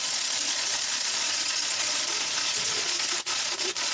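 Pasta sizzling steadily in a hot frying pan as a thick blended courgette sauce is poured over it.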